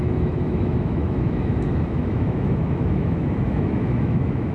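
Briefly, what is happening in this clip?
Cabin running noise of an N700 series Shinkansen travelling at speed: a steady rumble with a faint high whine over it.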